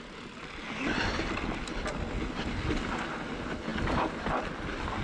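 Electric mountain bike rolling fast down a rough dirt singletrack: tyres crunching over dirt and the bike clattering and knocking over bumps, several louder knocks among them, with wind rushing over the microphone.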